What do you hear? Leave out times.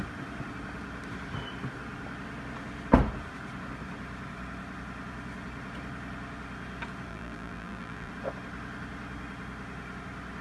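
A steady low mechanical hum with scattered sharp clinks and knocks of metal tools and parts being handled.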